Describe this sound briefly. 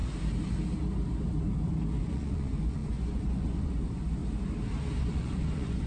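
Steady low rumble of a car driving on a wet road, engine and tyre noise heard inside the cabin.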